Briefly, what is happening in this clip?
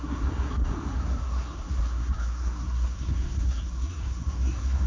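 Fast, even high-pitched chirping, typical of an insect, over a steady low rumble.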